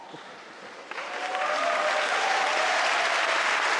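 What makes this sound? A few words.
audience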